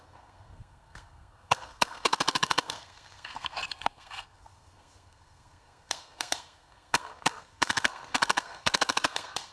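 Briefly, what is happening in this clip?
Paintball markers firing rapid strings of sharp shots, several separate volleys with short pauses between, the loudest ones close by.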